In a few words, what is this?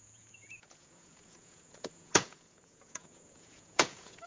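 machete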